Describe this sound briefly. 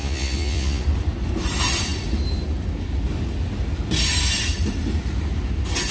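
Freight train cars rolling past with a steady low rumble, wheels squealing at a high pitch on and off, with occasional clatter.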